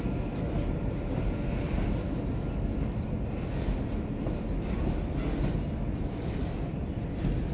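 Freight train of BTPN petroleum tank wagons rolling past with a steady rumble and clatter of wheels on the rails, and faint clicks as the wheels cross rail joints.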